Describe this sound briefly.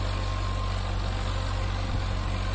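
Swaraj 855 tractor's three-cylinder diesel engine revving up and down a few times.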